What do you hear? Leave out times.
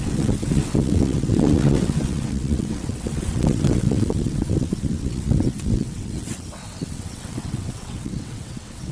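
Wind buffeting the microphone outdoors: a gusty low rumble that swells and fades.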